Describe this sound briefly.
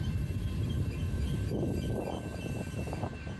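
Union Pacific freight train of tank cars and boxcars rolling down a steep grade.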